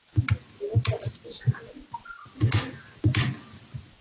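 Scattered light clicks from a computer's keyboard and mouse, about six, irregularly spaced.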